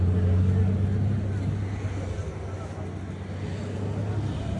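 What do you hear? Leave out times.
MAN 6x6 Dakar rally truck's diesel engine working hard as it passes: its pitch climbs, drops.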